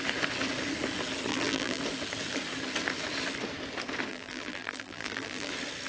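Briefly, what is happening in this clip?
Ibis Ripley mountain bike riding down a dirt singletrack. Tyres roll over dirt and roots with a steady buzzing hum, and the chain and frame clatter over bumps.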